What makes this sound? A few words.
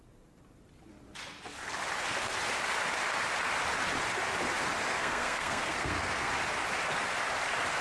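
applause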